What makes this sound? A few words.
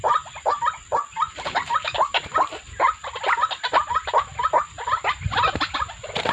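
waterhen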